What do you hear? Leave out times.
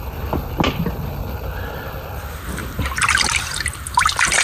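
Hot water sloshing and pouring in irregular splashing bursts at a large steaming aluminium stockpot, with a few sharp metal knocks in between.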